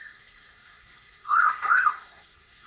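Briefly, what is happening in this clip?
Caged captive-bred (F1) songbird singing: a few soft warbled notes.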